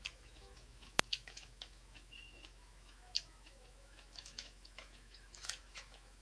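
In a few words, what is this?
plastic fork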